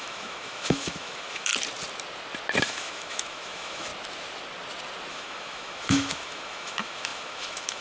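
A hatchet chopping into a short log stood on end to split firewood: a string of sharp wooden blows spaced a second or so apart. The hardest blow lands about five and a half seconds in, and lighter knocks follow near the end.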